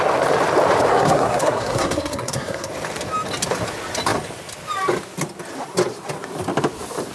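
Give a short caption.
Golf cart driving out of a shop onto a concrete drive.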